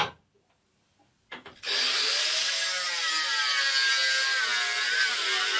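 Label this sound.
angle grinder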